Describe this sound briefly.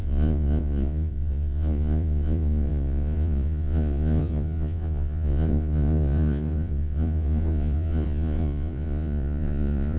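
Off-road 4x4 vehicle driving along a rough track: a steady, low engine and drivetrain rumble.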